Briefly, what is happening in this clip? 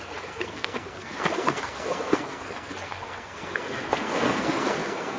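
Ocean surf washing over rocks.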